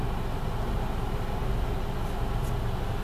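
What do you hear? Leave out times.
Steady low rumble of a car idling, heard from inside its cabin.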